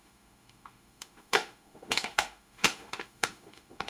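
Thin plastic water bottle crackling in the hand while someone drinks from it: an irregular string of sharp crinkles and clicks.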